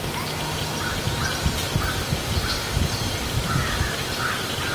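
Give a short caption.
Birds calling in short repeated notes, with irregular low rumbling bumps underneath.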